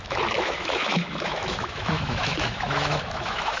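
Sea water sloshing and splashing as a perforated metal sand scoop is dug into the seabed and pulled up through shallow water, in an uneven run of splashy bursts.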